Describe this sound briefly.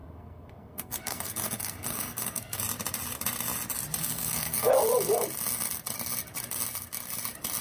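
A Chicago Electric 125 amp flux-core welder's arc crackling and sputtering as it lays a bead on rusty scrap steel at the lowest wire-speed setting, with what the welder calls a bad ground.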